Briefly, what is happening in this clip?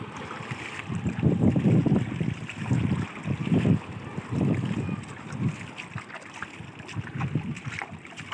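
Shallow seawater washing and lapping over a rocky, shell-covered reef shelf.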